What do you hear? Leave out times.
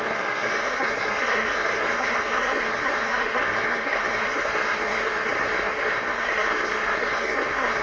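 Optimus Svea 123 white gas stove burning at full flame.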